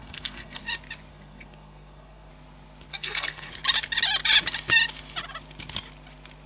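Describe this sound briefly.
Two 1:64 diecast Citroën models, a C4 and a DS4, turned and slid by hand on a tabletop: light clicks, scrapes and small squeaks of their little wheels and bodies on the surface.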